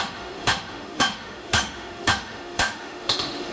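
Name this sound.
hammer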